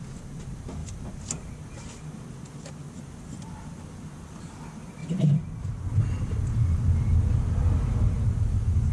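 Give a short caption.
Hands wrapping electrical tape around an automotive wiring harness: small crackles and clicks of tape and wires being handled, over a steady low rumble.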